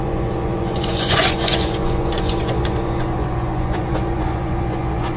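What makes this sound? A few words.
cat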